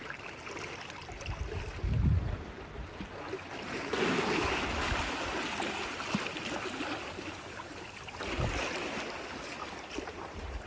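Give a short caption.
Shallow seawater sloshing and trickling among rocks in a tide pool, swelling and easing several times. Gusts of wind rumble on the microphone now and then.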